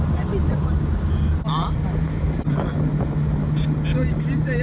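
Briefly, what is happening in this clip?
Car driving along a road, heard from inside the cabin: steady engine and road noise.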